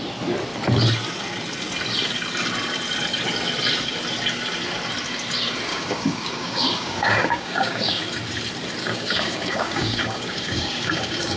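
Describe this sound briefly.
Gasoline pouring from a plastic gas can's spout into an ATV's fuel tank, a steady trickling fill, with two louder knocks.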